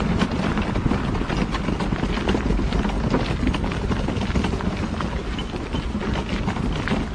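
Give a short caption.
Footsteps crunching on a gravel trail at a walking pace, many small irregular clicks over a steady low rumble of wind on the microphone.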